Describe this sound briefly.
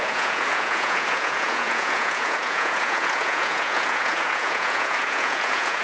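A large theatre audience applauding steadily, with scattered cheers and calls rising over the clapping.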